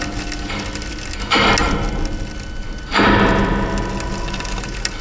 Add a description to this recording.
zoom h4n, contact microphone, Field recording of the urban ecology collaborative project with John Grzinich organized by the Museum of Art in Lodz